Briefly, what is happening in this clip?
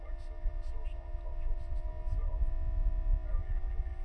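Experimental noise piece made from re-recorded tape: several steady hum tones held over a heavy low rumble, with scattered faint clicks.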